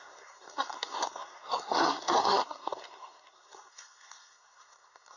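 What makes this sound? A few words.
rustling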